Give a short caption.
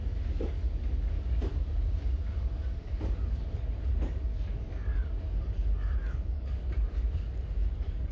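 Passenger coaches of a departing express train, double-decker and ICF stock, rolling slowly past.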